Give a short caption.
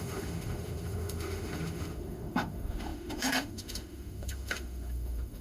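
Water poured from a metal teapot.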